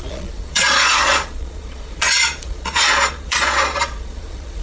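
Chef's knife mincing on a plastic cutting board: several short scraping strokes about a second apart and one sharp tap of the blade on the board.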